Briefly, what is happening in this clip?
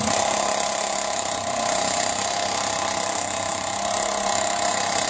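Valve-tapping (impact lapping) machine rapidly hammering a valve up and down on its seat in an OM366 cylinder head, lapping it in with paste.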